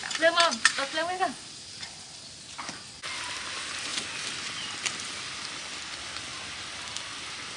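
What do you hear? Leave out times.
A metal spatula scrapes and knocks against a wok as crayfish are stir-fried in sauce, over steady sizzling.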